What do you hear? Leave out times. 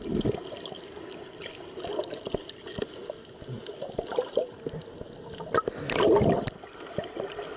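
Sea water heard from underwater.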